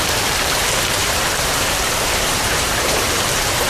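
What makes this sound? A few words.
rain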